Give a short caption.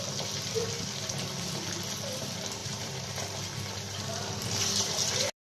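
Battered chicken pakora deep-frying in hot oil in a kadai: a steady sizzling hiss with a few small pops.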